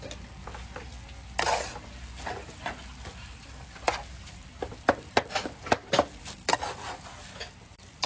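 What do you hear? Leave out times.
A metal ladle scrapes and clinks against a metal wok in repeated, irregular strokes as fried rice is stir-fried. A steady low sizzle of the frying rice runs underneath.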